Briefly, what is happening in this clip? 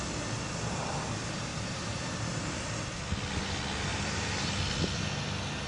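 Bucket truck's engine running with the hydraulic system working the aerial boom as it moves, a steady mechanical drone.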